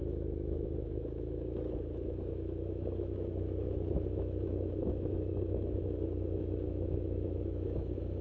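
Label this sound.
motorcycle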